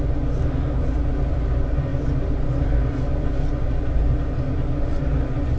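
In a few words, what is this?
razor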